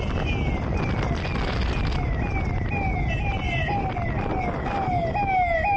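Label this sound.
siren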